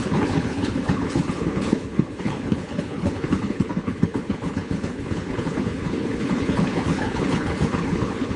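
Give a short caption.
Passenger train coaches rolling past on the adjacent track, their steel wheels clattering over the rail joints in a steady run of clicks.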